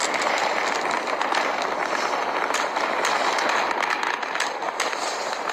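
Aerial fireworks bursting and crackling in quick succession, many sharp pops over a dense, steady noise.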